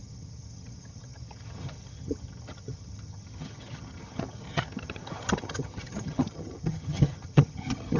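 Irregular knocks, clicks and rustles. They start sparse and come thicker and louder over the last few seconds, with two sharp knocks about seven seconds in.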